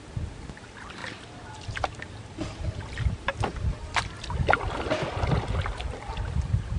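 Canoe being paddled: scattered splashes and drips of water off the paddle with occasional light knocks, over a low, uneven wind rumble on the microphone.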